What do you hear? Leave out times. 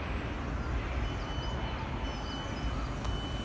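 Outdoor railway station background: a steady low rumble.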